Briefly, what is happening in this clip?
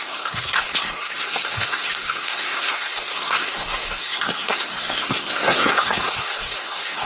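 A small stream trickling steadily over stones.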